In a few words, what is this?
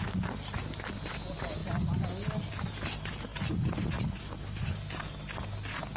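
footsteps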